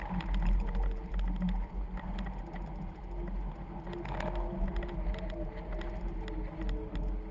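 Wind buffeting the deck-mounted camera's microphone while water rushes and spray hits the hull of a VX One sportsboat reaching fast through waves. Many short sharp hits break through a deep rumble, and a wavering hum of several pitches runs underneath.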